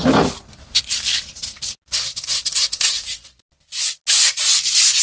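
A rusty hatchet is picked up off a wooden tabletop with a low knock, then turned and rubbed in gloved hands. This gives two stretches of dry scraping of nitrile glove on the rusty steel head and handle.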